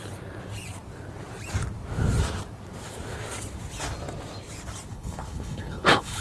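A rag rubbing and wiping over the bare steel spindle of a semi truck's axle as it is cleaned, in short scratchy strokes. There is a dull bump about two seconds in and a sharp knock about six seconds in.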